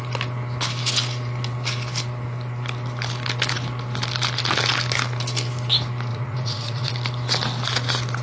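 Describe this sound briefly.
Handmade paper blind-bag packets being handled and opened: paper crinkling and rustling.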